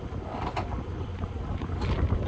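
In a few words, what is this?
wind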